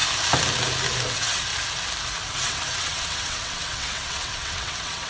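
Grated onion and whole spices sizzling steadily in hot oil in a nonstick pan as a silicone spatula stirs them, with a single light click about half a second in.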